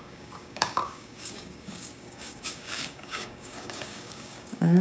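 A spatula stirring and scraping a thick cheese-and-mayonnaise mixture around a stainless steel mixing bowl, with two light knocks in the first second and faint repeated scrapes after. A voice sounds briefly near the end.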